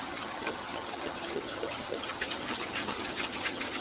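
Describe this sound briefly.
Distilled water pouring from a plastic gallon jug into a fish tank, a steady gushing splash: the tank being topped up.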